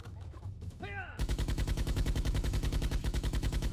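Rapid automatic gunfire, about ten shots a second, starting about one and a half seconds in and cutting off suddenly near the end.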